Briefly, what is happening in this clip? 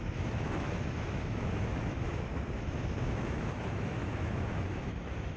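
Wind rushing over the microphone of a moving Contour action camera, mixed with the rumble of travelling over a gravel road.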